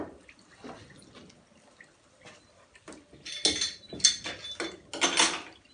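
Scattered knocks and clatter of things being handled, loudest in two clusters about three and a half and five seconds in, over the faint trickle of oil and water running from an olive press into the pit below.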